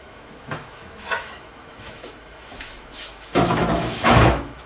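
Kitchen clean-up at the sink: a few light knocks, then, about three and a half seconds in, a louder burst of clattering and rushing lasting a little over a second as dishes are handled in the sink.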